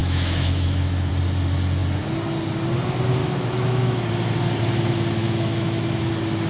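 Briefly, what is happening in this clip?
A road vehicle's engine running steadily while driving, heard from inside the cab as a strong low drone.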